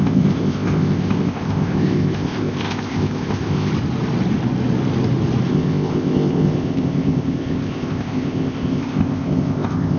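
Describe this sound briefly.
Steady rumble of wind buffeting the microphone, over water washing against shoreline rocks.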